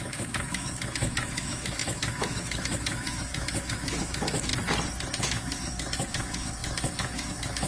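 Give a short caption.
Half-scale duplex Coles Corliss steam engine running, its valve gear and linkages clicking and clattering in a steady, even rhythm.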